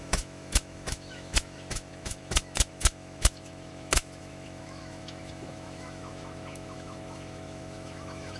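Pneumatic upholstery staple gun firing staples through fabric into a wooden sofa frame: about eleven sharp shots at an uneven pace over some four seconds, then stopping.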